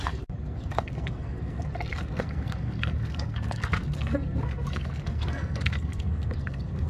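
Water poured from a plastic scoop into an aluminium basin for about a second, then hands rubbing and turning raw oxtail in the water: repeated small splashes and drips as the meat is washed.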